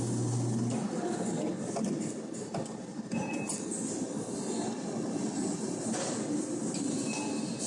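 Claw machine running as the claw is moved over the prizes and lowered: a steady mechanical whir with scattered clicks. A low hum stops about a second in.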